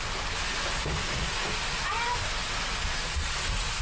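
Bath tap running, water pouring into a filling bathtub as a steady hiss. A knock about a second in, and a short rising-and-falling cat-like call about two seconds in.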